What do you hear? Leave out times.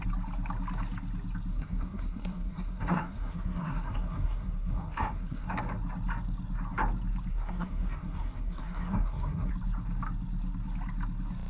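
Small outboard motor running steadily at low speed on an aluminum fishing boat, with irregular splashes and knocks of water against the hull.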